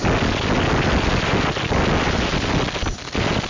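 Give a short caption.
Home-built jet engine, a TV81 tank turbocharger with a home-made combustion chamber, running with a very loud, steady roar.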